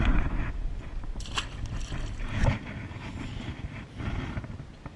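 Close handling noise: scraping and rustling of gear and clothing, with a sharp knock about two and a half seconds in.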